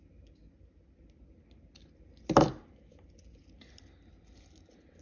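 One loud, short knock about halfway through as the steel jewellery pliers are put down on the table, among faint small clicks of metal jump rings and chain being handled.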